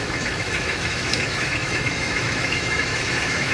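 Breaded meat cutlets sizzling in oil in a non-stick frying pan, a steady frying hiss.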